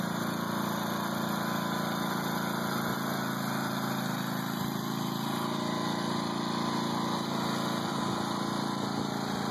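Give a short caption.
Small petrol engine of a motorised muck truck (power wheelbarrow) idling steadily.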